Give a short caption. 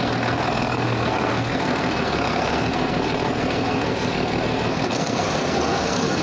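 1972 Bedford bus engine running while the bus is reversed into a shed.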